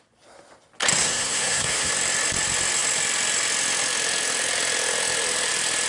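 Impact wrench hammering steadily on a tight reverse-threaded nut, starting about a second in.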